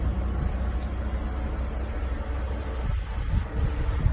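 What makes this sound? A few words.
car door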